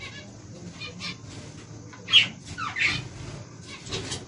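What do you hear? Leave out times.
Pet budgerigars chirping in short scattered calls, with several flurries of wing flapping.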